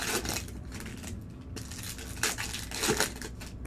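Trading cards rustling as they are handled and stacked by hand, in two bursts: one at the start and a longer one from about two and a half seconds in.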